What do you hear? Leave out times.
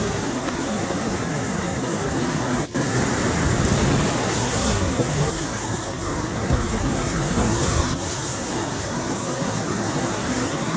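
Whitewater rapids rushing and crashing around a kayak, heard up close from a camera on the boat, with water splashing over the microphone. The sound is loud and steady.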